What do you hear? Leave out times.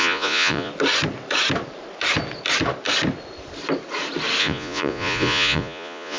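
Chef's knife chopping potatoes on a wooden cutting board.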